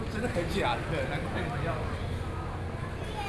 台北市中山區, Taiwan - Small roadway
Traffic Sound, Noon break a lot of people walking in the road ready meal, Walking in the streets, Various shops sound
Taipei City, Taiwan, 2 May